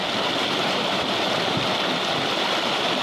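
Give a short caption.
Whitewater river rapids rushing, a loud, steady, continuous roar of churning water heard close up at water level.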